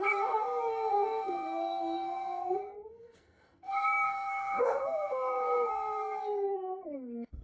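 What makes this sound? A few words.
whistle and dog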